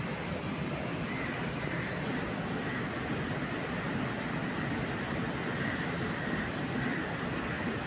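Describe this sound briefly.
Steady rushing of floodwater pouring from a dam's open spillway gates and racing down the river channel.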